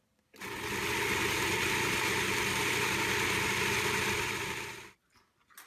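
Food processor motor running, chopping tomatoes, onion and peppers into salsa. It starts about half a second in, runs steadily for about four and a half seconds, and stops shortly before the end.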